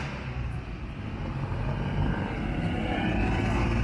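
Street traffic: a motor vehicle's engine fades away, leaving a low rumble, then another vehicle draws nearer and grows steadily louder toward the end.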